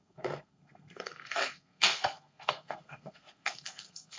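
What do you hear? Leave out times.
A trading-card pack being opened and its cards handled.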